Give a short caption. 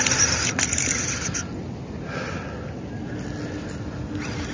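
A hooked fish being fought on rod and reel.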